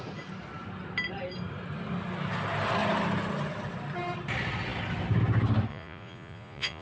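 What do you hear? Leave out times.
Highway traffic noise in short, abruptly cut clips, ending with a run of sharp clicks.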